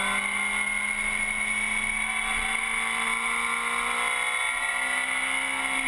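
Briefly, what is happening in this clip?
Motorcycle engine running hard on a racetrack, heard from a camera mounted on the bike.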